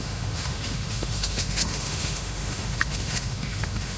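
Outdoor ambience: a steady low rumble with scattered small clicks and rustles, a few of them clustered about one and a half seconds in and again near three seconds.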